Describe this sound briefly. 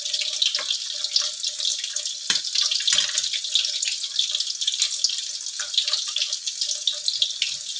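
Cempedak fritters deep-frying in hot oil in a wok: a steady sizzle with dense crackling as they are left to crisp, and a few louder pops. A faint steady hum sits underneath.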